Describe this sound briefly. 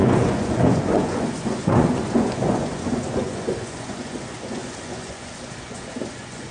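Thunder with rain: a sudden crack.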